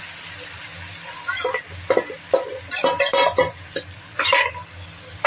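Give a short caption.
Sizzling in a hot wok as a watery masala slurry hits the pan, the hiss slowly dying away.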